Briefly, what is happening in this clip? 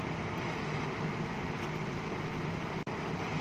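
JCB crawler excavator's diesel engine running steadily as its hydraulics move the boom and bucket.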